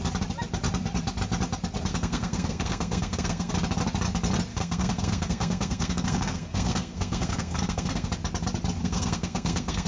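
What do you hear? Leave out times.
Grudge-race G-body drag car's engine idling steadily, a loud, even running sound with no big revs, with spectators' voices around it.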